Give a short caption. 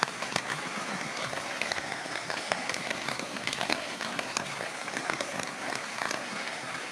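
Heavy rain falling steadily, with a dense patter of sharp drop ticks close by, over the rush of a creek in muddy flood.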